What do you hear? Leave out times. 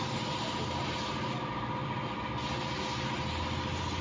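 Air-fed gravity-feed paint spray gun hissing as it sprays paint in passes.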